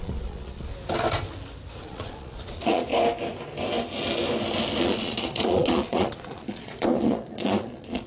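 Old caulk being scraped off the aluminium track of a shower door with a hand-held caulk scraper: a series of short, irregular scraping strokes with a few sharper knocks.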